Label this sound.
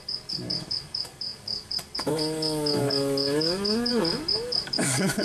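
cricket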